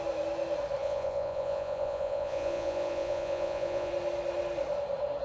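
Electric gear motors of a Huina 1593 RC excavator whirring as the boom raises: a steady whine, with a second, lower motor tone that cuts in and out as each function is worked, stopping about half a second in, returning around two and a half seconds in and dropping in pitch near the end.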